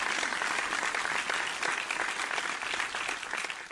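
Audience applause, dense clapping that swells in and holds steady before cutting off sharply near the end: a recorded applause effect greeting the show's hosts.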